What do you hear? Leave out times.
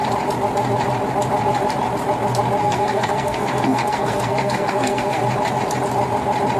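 A small motor running steadily, a constant hum with a fast, even rattle.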